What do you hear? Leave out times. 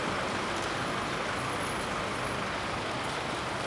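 Steady city road traffic: engines and tyres of passing cars and minibuses, with a few short hisses and one sharp click later on.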